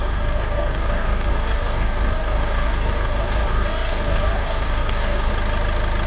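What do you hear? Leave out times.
Cabin sound of a 2010 Skoda Fabia II's 1.6 TDI four-cylinder diesel driving: low engine and road rumble with a regular turn-signal ticking.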